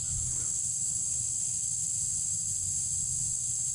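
Steady high-pitched chorus of insects droning in the summer woods, over a low steady rumble from the slowly moving truck.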